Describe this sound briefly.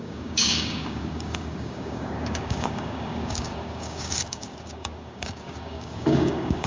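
Scattered metallic clinks and knocks of hand tools on a bus's rear brake drum and hub, over a faint steady hum.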